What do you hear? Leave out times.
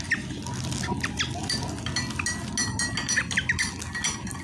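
Metal teaspoon stirring tea in a glass, clinking repeatedly against the glass sides.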